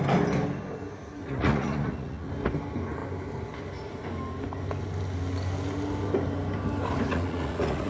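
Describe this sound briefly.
Doosan DX225 hydraulic excavator working, its diesel engine running with a steady hum while the steel bucket scrapes and digs through rocky soil. Several sharp knocks of bucket and rocks stand out.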